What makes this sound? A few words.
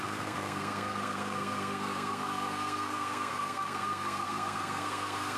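motorcycle engine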